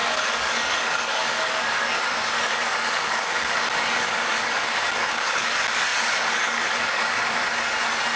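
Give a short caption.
Steady woodworking-shop machinery noise, an even din with a few faint steady tones and almost no bass, starting abruptly.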